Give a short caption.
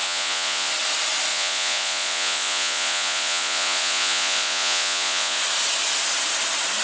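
Water spray jets hissing steadily inside a Dolphin commercial conveyor dishwasher as they wash racks of stainless steel compartment trays.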